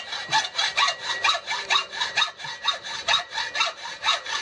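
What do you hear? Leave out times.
Hand hacksaw cutting through a metal tube clamped in a bench vise.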